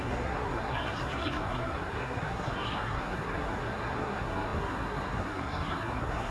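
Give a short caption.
Steady outdoor rumble and hiss.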